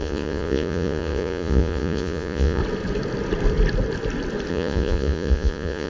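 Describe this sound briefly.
Underwater noise: a low, muffled wash of moving water with gurgling that swells and fades irregularly.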